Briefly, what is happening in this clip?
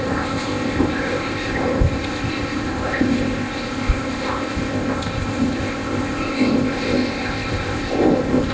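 Steady low rumble of room noise in a large hall.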